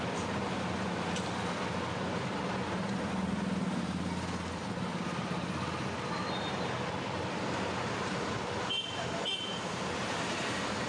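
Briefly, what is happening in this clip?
Steady traffic-like background noise with a few short, high toots.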